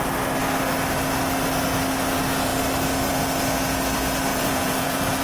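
Steady hum of a SEPTA Market-Frankford Line el train standing at the platform: one steady low tone over even background noise.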